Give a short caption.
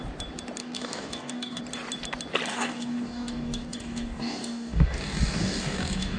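Fishing reel clicking rapidly and irregularly.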